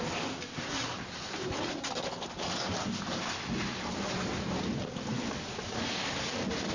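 Caving oversuits and gloves scraping and rustling against the rock and mud walls of a tight cave squeeze as cavers crawl through, with irregular scuffs and knocks.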